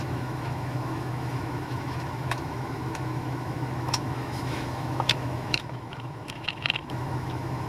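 Low, steady hum in a car cabin with a few faint, scattered clicks.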